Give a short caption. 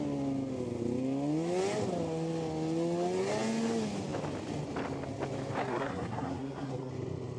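1998 Polaris Indy XC 600 snowmobile's two-stroke engine running on the trail, its pitch climbing and dropping again and again as the throttle is opened and eased off.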